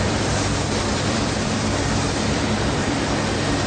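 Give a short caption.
Steady drone of a C-130's four turboprop engines heard inside the flight deck in flight: a loud, even rush of noise over a low hum.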